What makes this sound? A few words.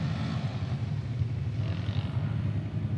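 UTV engine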